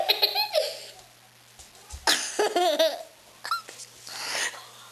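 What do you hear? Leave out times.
A young girl laughing and giggling close to the microphone in three bouts with short pauses between.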